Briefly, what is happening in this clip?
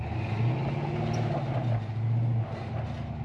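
Old Chevy pickup's engine working under load as the truck climbs a sandy bank.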